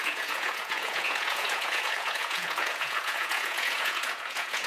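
Plastic shaker bottle of liquid drink mix being shaken hard and continuously, a dense steady slosh and rattle that stops abruptly.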